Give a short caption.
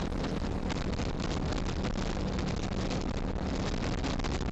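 Cruiser motorcycle cruising at highway speed: a steady engine hum buried under loud, constant wind noise on the microphone.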